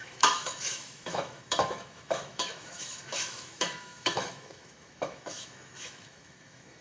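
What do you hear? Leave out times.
Wooden spatula stirring diced chicken in a stainless steel pot, scraping and knocking against the pot in irregular strokes, over a soft sizzle of the chicken frying in oil with soy sauce and vinegar.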